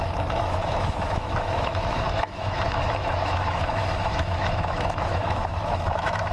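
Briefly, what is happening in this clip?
Steady wind and rolling noise from a bicycle riding a dirt path, picked up by a handlebar-mounted action camera: a constant rumble with small knocks from bumps.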